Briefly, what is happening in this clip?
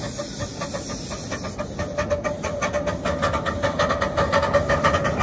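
Miniature steam locomotive working past, its exhaust chuffing in rapid, even beats over a steady hiss of steam. It grows louder as it comes closest.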